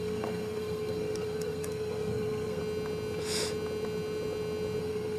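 Steady electrical hum from the recording setup, a single constant tone with fainter steady tones above it, with a short soft hiss about three and a half seconds in.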